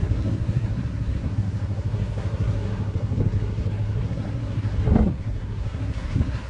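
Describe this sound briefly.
Snowplow train pushing through deep snow drifts.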